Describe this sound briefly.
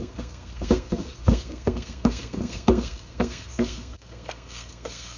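A hand kneading thinly sliced beef coated with potato starch and seasonings in a stainless steel bowl.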